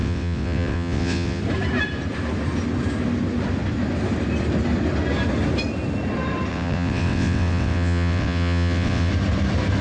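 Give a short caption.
Railroad freight cars of a CSX tie train rolling past, with steel wheels squealing on and off in high steady tones and clacking over the rail.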